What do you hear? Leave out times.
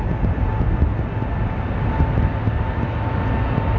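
Boeing 747-8F freighter's four GEnx turbofans at takeoff power: a loud, steady jet rumble with a high engine whine.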